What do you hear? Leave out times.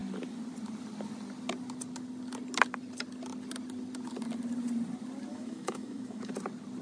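Scattered small clicks and taps of plastic wiring connectors and harness wires being handled under a car dashboard.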